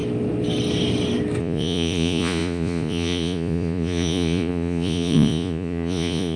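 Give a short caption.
Steady machine hum.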